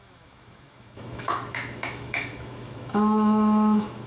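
Four quick, sharp clicks from the paint cups and stir sticks being handled, about one and a half seconds in, followed near the end by a steady held hum in a woman's voice, the loudest sound here.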